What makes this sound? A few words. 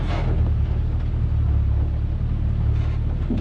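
truck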